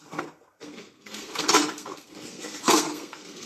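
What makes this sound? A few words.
hand tools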